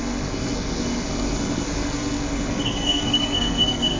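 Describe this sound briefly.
Bangkok BTS Skytrain car standing at a station: a steady electrical hum from the train's equipment, with a few light clicks.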